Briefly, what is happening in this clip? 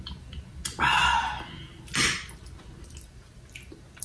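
A person eating with a spoon.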